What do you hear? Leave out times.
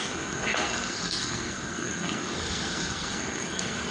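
A few short, sharp clicks and knocks of objects being handled.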